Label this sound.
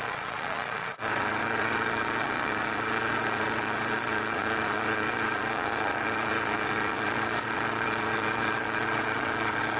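small gasoline engine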